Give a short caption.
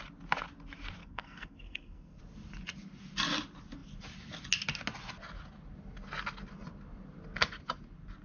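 Plastic cap unscrewed from a 5-quart jug of motor oil and the foil seal under it torn away.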